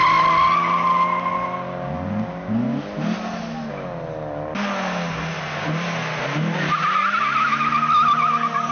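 Two cars launching side by side from a standing start, engines revving hard with their pitch climbing and stepping through gear changes, and tyres squealing for about two seconds on the launch. After a sudden break about halfway, a second pair launches the same way with another wavering tyre squeal.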